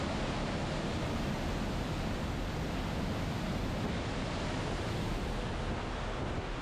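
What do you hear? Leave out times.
Steady wind rushing over the microphone, mixed with the wash of sea waves, heard aboard a ferry.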